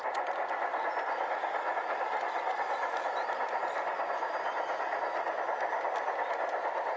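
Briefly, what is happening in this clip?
Large-scale model trains rolling past close by on their track, over a steady background din.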